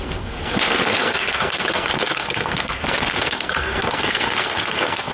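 Brown paper takeout bag crinkling and rustling as it is lifted and handled, a dense run of crackles starting about half a second in.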